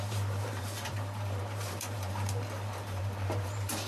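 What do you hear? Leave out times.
Hotpoint Liberator 1826 washing machine running mid-wash: a steady low hum with scattered light clicks.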